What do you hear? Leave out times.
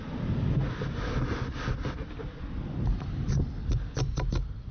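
Low wind rumble on the microphone, broken by scattered sharp knocks and clicks from the camera being handled.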